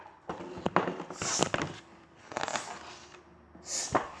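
Paper pages of a picture book being handled and turned: about three rustling sweeps of paper with knocks and bumps from the book being moved.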